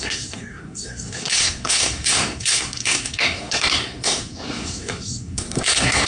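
Small hand socket ratchet clicking in two runs of quick clicks, with a pause between, as it backs out the clutch cover bolts on a Kawasaki ZX-10R engine.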